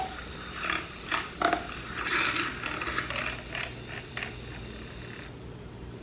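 Handling a container of super greens powder: a few sharp clicks, then a longer scraping rustle about two seconds in, and a couple more light clicks.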